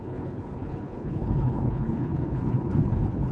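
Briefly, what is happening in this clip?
A car driving, heard from inside the cabin.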